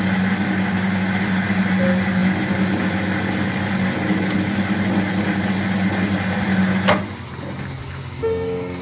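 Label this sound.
washing machine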